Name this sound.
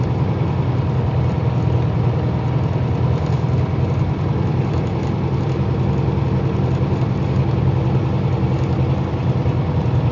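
bus engine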